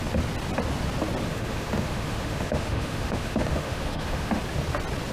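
Scattered light ticks and taps, irregular at roughly one or two a second, over a faint low background rumble.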